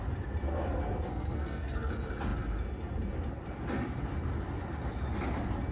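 Freight train hopper cars rolling past close by: a steady rumble of steel wheels on rail. A few sharp clanks come through, the loudest a little after three and a half seconds in.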